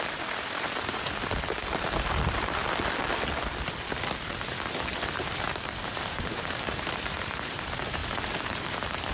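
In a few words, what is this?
rain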